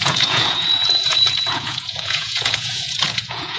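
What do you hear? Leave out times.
Hands sloshing and squelching a wet sand-and-cement slurry in a plastic tub.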